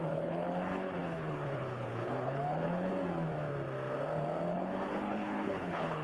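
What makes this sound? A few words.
car engine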